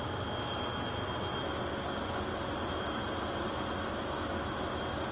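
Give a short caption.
Industrial machinery of a waste transfer facility running after being started from its control panel.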